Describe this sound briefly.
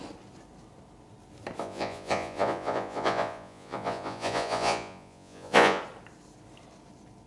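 A knife saws back and forth through the crust of a braided brioche loaf on a wooden cutting board, in two runs of quick rasping strokes.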